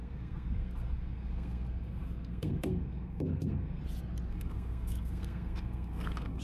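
Semi truck's diesel engine running steadily with a low hum, with two short louder sounds about two and a half and three and a half seconds in.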